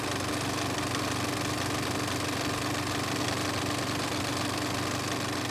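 Film projector running: a steady mechanical whir and clatter over a low hum. A single sharp click comes near the end.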